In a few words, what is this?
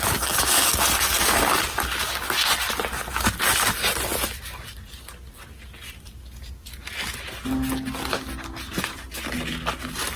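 plastic packaging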